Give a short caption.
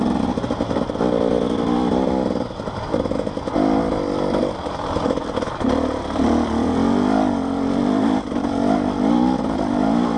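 Enduro dirt-bike engine being ridden, revving up and down as the throttle opens and closes.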